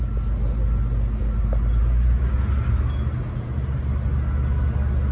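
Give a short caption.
Low, steady diesel rumble from an approaching NS GP38-2 locomotive's EMD 16-cylinder two-stroke engine.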